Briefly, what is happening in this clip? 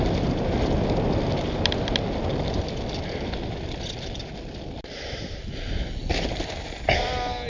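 Ride-along sound of a mountain bike descending a loose, rocky trail: tyres crunching over stones, knocks and rattles from the bike, and a continuous low rumble of wind on the camera's microphone.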